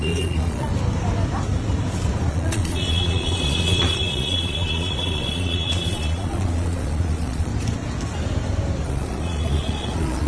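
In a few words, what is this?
traffic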